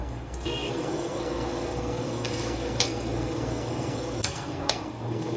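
Fried potato pieces tipped from a metal bowl into a metal kadai of curry, then a spatula stirring the pan and knocking against its metal side a few times near the middle and end, over a steady low background hum.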